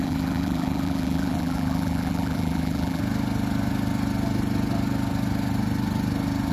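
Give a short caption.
Small engine of a tracked micro excavator running steadily as the machine is operated.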